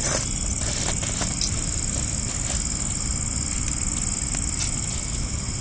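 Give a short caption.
Crickets chirring steadily, with intermittent scrapes and clinks of metal tongs and a spatula raking through ash and lifting a foil-wrapped parcel out of the embers.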